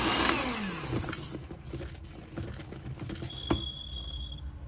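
Electric hand mixer whirring as its beaters whip cake batter in a bowl, switched off about half a second in, its pitch falling as the motor winds down. A sharp click about three and a half seconds in.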